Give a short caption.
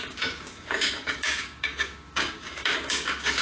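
Steel brake shoes and their return springs on an MGB's rear drum brake clinking and scraping against the backing plate as they are worked into place by hand.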